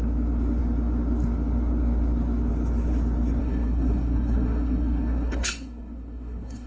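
Steady low background hum with a faint tick about one and a half seconds in and one sharp click about five and a half seconds in, after which the hum drops away.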